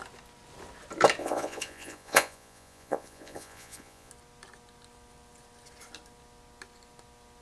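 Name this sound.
circuit board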